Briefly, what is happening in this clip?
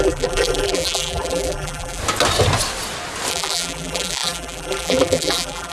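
Irregular clicks and knocks of cooking utensils working at a food stall, over faint background chatter.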